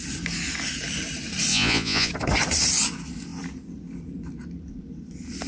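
A picture book's page being turned and pressed flat by hand: a soft rustling and sliding of paper for about three seconds, then only faint room noise.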